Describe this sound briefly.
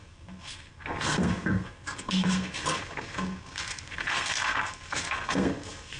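Paper rustling as pages are leafed through and handled close to a microphone, with a few sharp knocks.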